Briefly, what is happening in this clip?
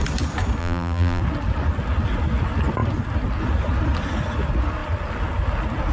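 Steady low rumble of wind buffeting the handlebar-mounted phone's microphone, along with tyre noise from a Carrera Kraken mountain bike rolling along a paved path.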